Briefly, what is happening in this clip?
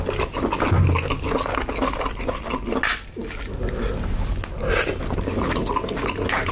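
Close-miked chewing and wet mouth sounds of eating king crab meat, with crackles and clicks from the crab shell being handled and pulled apart by gloved fingers.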